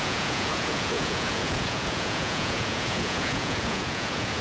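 Loud, steady hiss from a noisy old interview recording, like static, with no clear speech above it.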